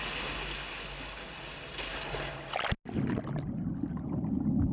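Water rushing and splashing into a capsizing training cabin as it goes under in a pool. About three seconds in, it breaks off suddenly into muffled underwater churning and bubbling, deep and dense.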